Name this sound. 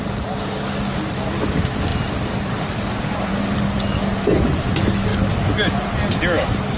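outboard motor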